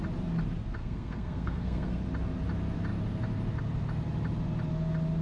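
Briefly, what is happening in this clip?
Semi-truck cab while driving: the diesel engine and road drone run steadily.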